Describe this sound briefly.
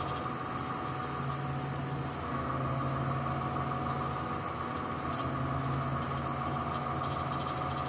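Mobile crane's engine idling steadily, heard from inside the operator's cab as an even, unbroken hum.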